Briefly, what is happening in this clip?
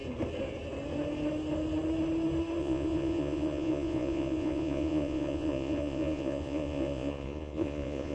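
Motor of a small ride-on vehicle running with a steady whine.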